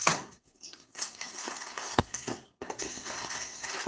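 Foil-wrapped trading card packs crinkling and rustling as they are pulled out of a cardboard box, with a few sharp taps as packs are set down on the table; the loudest tap comes about two seconds in.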